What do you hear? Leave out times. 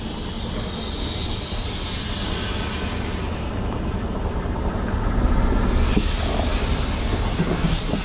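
Air hissing out of inflatable plastic toys squashed under a slowly rolling car tyre, in two long surges.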